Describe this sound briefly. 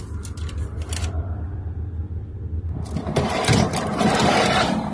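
A baking tray being handled at the oven.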